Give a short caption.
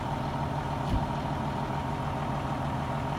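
Fire engine's diesel engine running at idle.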